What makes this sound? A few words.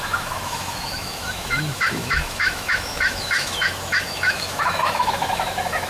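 turkey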